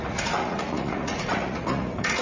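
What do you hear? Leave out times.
Steel folding door being worked on by hand.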